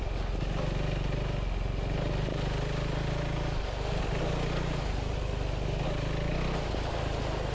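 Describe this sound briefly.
KTM 390 Adventure's single-cylinder engine running while the bike is ridden off-road, its pitch rising and falling with the throttle. Short knocks and clatter are mixed in.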